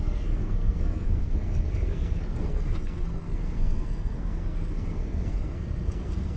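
Inside a sleeper coach bus underway: a steady low rumble of engine and road noise, with a faint engine hum.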